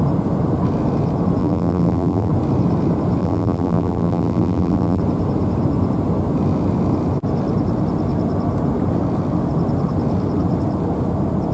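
Steady low rumble of the Ishizaki Kisen car ferry Shōyō Maru under way across the harbour, its engines and bow wake heard from shore. The sound breaks off for an instant about seven and a half seconds in.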